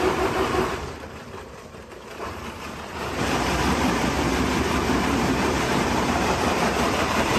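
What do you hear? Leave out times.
Single-shaft shredder rotor chewing through plastic pipes: a loud, dense grinding and crunching.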